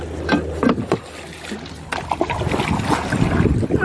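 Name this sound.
wind and water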